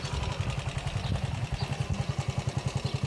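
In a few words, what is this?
motorcycle engine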